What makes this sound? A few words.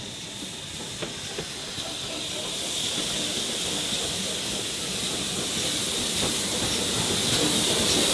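steam locomotive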